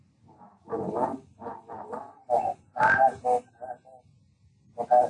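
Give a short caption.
A man's voice coming through a video call in short, broken bursts of speech with pauses between them; the call audio is compressed and garbled enough that it comes across croaky.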